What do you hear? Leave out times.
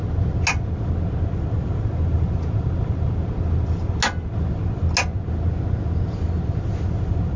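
Bus diesel engine idling with a steady low hum, heard from inside the cabin.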